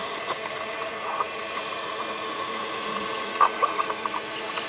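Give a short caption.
Steady, faint drone of a distant RC model airplane's motor and propeller overhead.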